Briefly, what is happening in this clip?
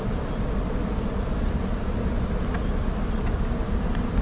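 Many bees buzzing steadily as they forage at a tree in full blossom, a continuous low drone.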